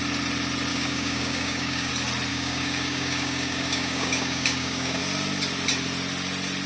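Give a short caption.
Mitsubishi MM30 mini excavator's diesel engine running steadily as the machine works, its pitch shifting slightly a few times, with scattered sharp clanks.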